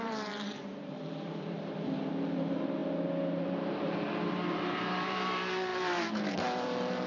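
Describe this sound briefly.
Race cars from the GT300 and Toyota GT86 one-make classes passing at speed, engines and exhausts at high revs.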